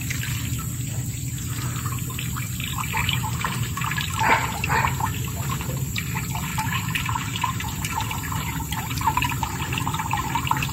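Pear juice trickling and dripping out of an old wooden screw-type cider press as the pear pulp is squeezed, a faint, irregular trickle and patter.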